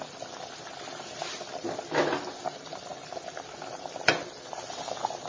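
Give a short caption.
A metal pot of smoked pork stew with potatoes, cherry tomatoes and green chillies boiling hard, a steady bubbling hiss.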